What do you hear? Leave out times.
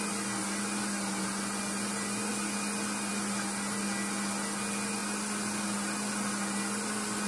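Electric countertop blender running steadily, beating corn cake batter of blended corn, milk, eggs, oil and sugar. The motor holds one steady pitch.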